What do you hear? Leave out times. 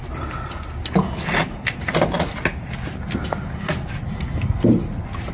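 Scattered, irregular clicks and light knocks of hand tools on metal fasteners, with a socket wrench working a small bolt under the car.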